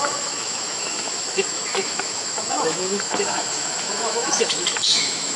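Steady, high-pitched drone of a forest insect chorus, with faint scattered clicks and rustles and one sharp snap about four and a half seconds in.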